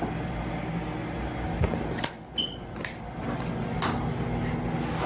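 Handling noise from a jostled handheld camera, with a few short knocks and clicks. The sharpest click comes about two seconds in.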